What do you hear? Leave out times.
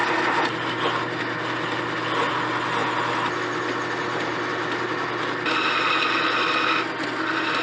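Wood lathe running with a steady motor hum while a gouge cuts a spinning wooden blank, a continuous scraping hiss of shavings peeling off.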